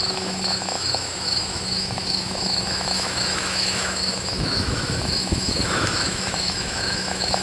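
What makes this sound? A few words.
insect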